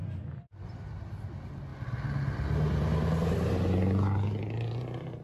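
Heavy truck's diesel engine revving hard as it pulls past at close range: the engine note climbs for about two seconds, then fades away near the end.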